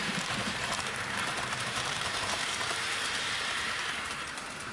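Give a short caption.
Model train running on track.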